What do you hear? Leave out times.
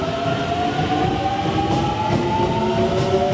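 JR Central 373 series electric train's inverter-driven traction motors whining.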